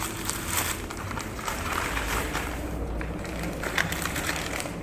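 Plastic packaging rustling and crinkling as a parcel's plastic mailer bag and bubble wrap are handled and opened by hand, with many small crackles.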